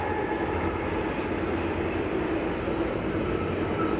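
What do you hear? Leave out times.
Diesel-hauled freight train approaching, its locomotive running with a low hum and a steady higher whine.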